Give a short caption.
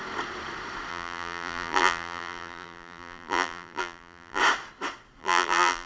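Romet Ogar Caffe 125 motorcycle ridden on a wet road, heard from a helmet camera: engine running steadily under a rush of wind and tyre noise at speed.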